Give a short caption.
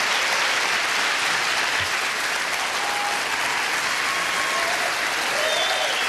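Large audience applauding steadily, with a few voices calling out above the clapping.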